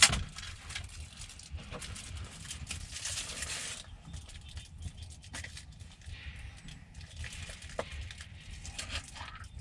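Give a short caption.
Plastic film being peeled and torn off an instant-rice tray, with packaging crinkling and rustling, over a low steady hum.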